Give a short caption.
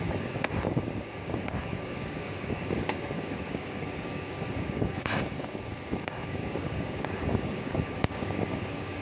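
TIG welding arc running on a thin stainless-steel pipe joint: a steady hissing buzz with a faint steady tone.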